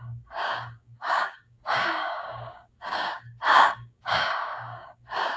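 A woman doing a three-part breath, all through the mouth: two quick inhales, belly then chest, followed by a longer exhale. The cycle repeats twice, and a third begins near the end.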